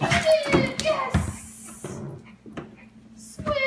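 A toddler's wordless squeals and a small dog's whimpers, in a few short calls that fall in pitch, with a quieter stretch in between.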